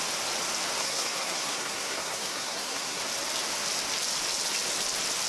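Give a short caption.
Heavy thunderstorm downpour: rain falling hard and steady without a break.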